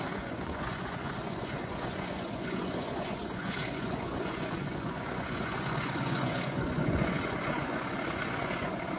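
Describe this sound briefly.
Diesel engine of a CC203 diesel-electric locomotive running steadily under load, heard from the train it is pulling, mixed with the steady noise of the moving train.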